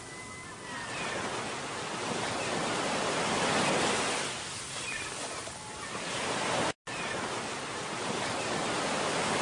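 Wind and water rushing past a boat moving along the shore, an even noise that swells louder twice. The sound drops out for an instant a little past halfway through.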